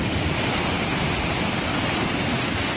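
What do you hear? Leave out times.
Choppy surf breaking and washing up the shore among driftwood logs, a steady rushing wash of water, with some wind on the microphone.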